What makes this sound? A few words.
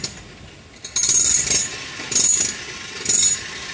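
jackhammer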